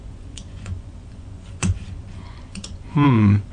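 Scattered sharp clicks of a computer mouse and keyboard being worked, with several in quick succession near the end. A short voiced syllable, like a brief hum, a little past three seconds in is the loudest sound.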